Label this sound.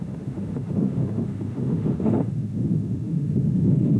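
race truck engine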